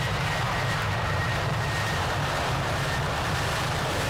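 Boeing 737-800 jet engines (CFM56-7B) running at takeoff power: a loud, steady rumble heavy in the low end, with a faint high whine that fades about halfway through.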